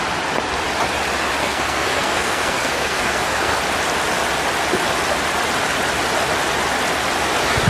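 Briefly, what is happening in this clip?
Muddy floodwater streaming over and between flat rock shelves in a desert wadi, a steady rushing noise that swells slightly.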